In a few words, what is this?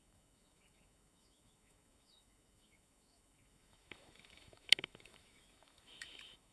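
birds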